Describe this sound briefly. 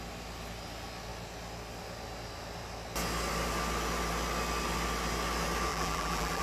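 Outdoor air-conditioner condenser unit running with a steady mechanical hum.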